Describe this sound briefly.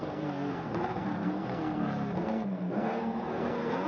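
Air-cooled flat-six engine of a Porsche 911 SC rally car under hard driving. The revs dip and waver on and off the throttle.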